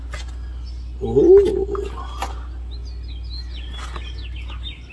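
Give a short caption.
Cables and plastic connectors being handled in a hard plastic carry case, with scattered light clicks and knocks.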